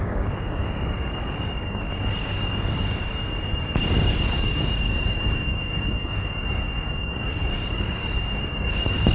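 A single steady high-pitched whistling tone that begins about half a second in and holds unbroken at one pitch, over the low hiss and hum of an old film soundtrack.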